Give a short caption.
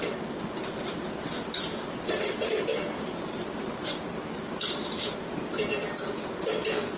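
A utensil scraping and clinking against a copper-coloured metal mixing bowl as thick lemon-bar filling is poured and scraped out of it into a glass baking dish.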